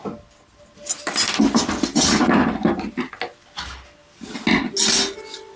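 Tools handled on a wooden workbench: a tape measure, scissors and a thin strip of tin-can metal clattering and clinking, in a busy burst about a second in and a shorter one about four seconds in.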